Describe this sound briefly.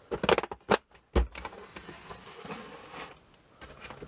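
Plastic sweet tubs and their lids being handled and set down on a workbench.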